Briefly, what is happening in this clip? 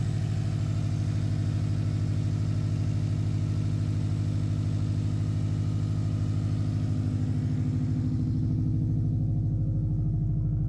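Subaru Impreza WRX's turbocharged 2.5-litre EJ255 flat-four, breathing through a Blitz Nur Spec exhaust, cold-started.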